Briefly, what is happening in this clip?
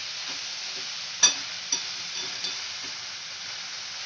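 Onions, tomatoes and coriander stems frying in oil in a metal kadhai with a steady sizzle, stirred with a metal spatula that scrapes and taps against the pan now and then.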